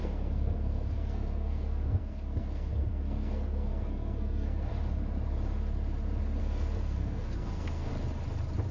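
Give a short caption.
Small outboard motor running an inflatable boat underway, with water rushing past the hull and wind buffeting the microphone.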